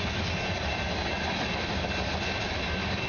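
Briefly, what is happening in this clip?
Covered hopper cars of a long freight train rolling past close by: the steady, unbroken noise of steel wheels on the rails.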